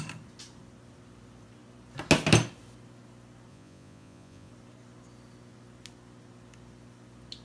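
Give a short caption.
Hand tool work on a metal CO2 regulator: a few light metal clicks.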